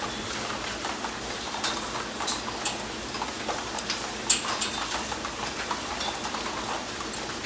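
Light rain falling outside an open window: a faint steady hiss with irregular drops tapping, and one sharper tap about four seconds in.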